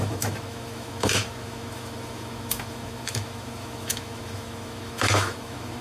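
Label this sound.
hobby knife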